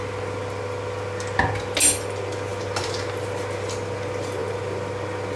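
A metal spoon knocking and scraping against a stainless steel pot: a sharp knock about one and a half seconds in, then a short bright scrape, with a couple of lighter clicks, over a steady background hum.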